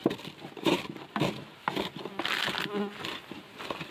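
Wooden pestle knocking and grinding in a bamboo-tube mortar, pounding chillies in irregular strikes about twice a second, with a buzzing sound around the middle.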